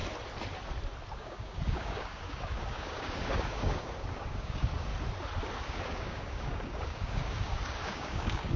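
Wind buffeting the action camera's microphone in gusts, over the hiss of small waves washing up the sand.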